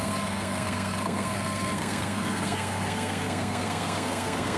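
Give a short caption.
The 61-horsepower four-cylinder turbo diesel of a 2008 John Deere 317 skid steer loader, running steadily as the machine is driven around.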